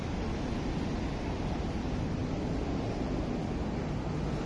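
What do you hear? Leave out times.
Steady low rushing outdoor noise.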